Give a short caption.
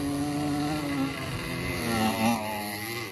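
Small two-stroke engines of racing motorized bicycles, buzzing as they come closer.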